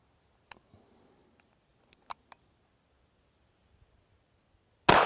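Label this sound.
revolver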